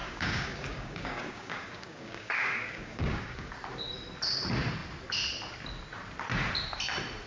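Table tennis play: sharp knocks of the ball off bats and table a second or two apart, with shoe squeaks on the wooden sports-hall floor.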